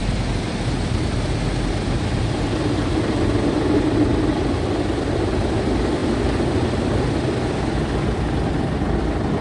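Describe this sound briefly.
Automatic car wash heard from inside the car's cabin: rotating brushes scrubbing over the windshield and water spraying on the body, a loud, steady rumble. The rumble is muffled by the closed car.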